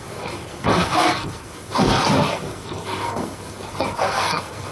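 Polystyrene packing being lifted out of a cardboard box, scraping and rubbing against the cardboard in several short bursts about a second apart, some starting with a light knock.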